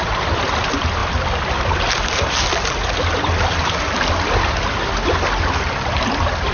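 Clear spring water from a natural spring-fed stream rushing steadily over stones in a shallow channel below a small concrete weir, with a few brief splashes about one and a half to two and a half seconds in.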